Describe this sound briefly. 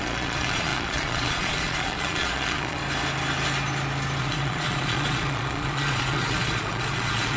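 Piling rig driving a steel pile liner, running steadily with a constant low hum and a continuous fine mechanical rattle.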